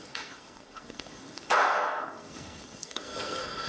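A single sharp bang or knock about one and a half seconds in, dying away over about a second, with a few faint clicks before and after it.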